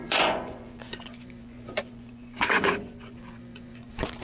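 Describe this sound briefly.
Metal clanks and scrapes from the tub suspension spring and sheet-metal parts of a Maytag top-load washer as the spring is worked onto its hook.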